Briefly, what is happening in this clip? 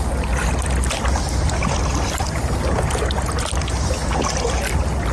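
Kayak being paddled: water swishing and dripping off the paddle over a steady low rumble.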